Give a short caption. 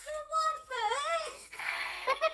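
Speech: a boy shouting angrily.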